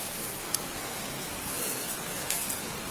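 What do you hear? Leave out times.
Steady outdoor hiss with a few faint, brief rustles and clicks from plants being handled as nettles are picked into a bamboo basket.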